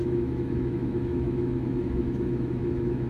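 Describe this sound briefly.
Steady rumble and hum inside the cabin of a Boeing 787-8 taxiing with its engines at idle, with a few faint ticks.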